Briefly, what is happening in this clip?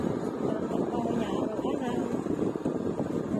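Indistinct talking over the steady running and road noise of a moving vehicle.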